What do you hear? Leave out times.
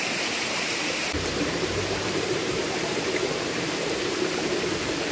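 Steady rush of water in a rocky mountain stream with waterfalls, an even hiss.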